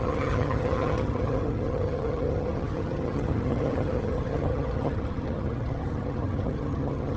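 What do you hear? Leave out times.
Off-road truck's engine running at low speed with a steady drivetrain hum, heard from inside the cabin as it creeps down a rough trail. There are occasional knocks and clunks over the bumps.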